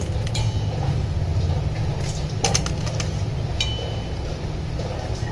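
Hands handling cabbage leaves and kitchen things at a cutting board and steel bowl, giving a few scattered light clicks and knocks over a steady low hum.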